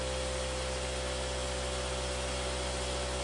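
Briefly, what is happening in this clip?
Parkside PVKO 50 B2 vertical air compressor's electric motor and belt-driven pump starting up, with a brief rise in pitch as it comes up to speed.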